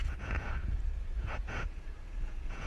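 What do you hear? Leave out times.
Wind rumbling over the microphone of an action camera on a moving bicycle, with tyre noise on asphalt and short rattles and knocks from the bike now and then.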